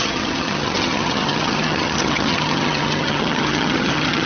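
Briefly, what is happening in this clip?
1963 General Electric Thinline through-the-wall air conditioner running on high: a steady fan and machine noise with a faint hum.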